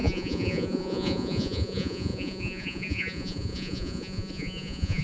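Outdoor dawn ambience: a steady high-pitched insect drone, like crickets, with several short bird chirps, a few more near the end, over a low rumble.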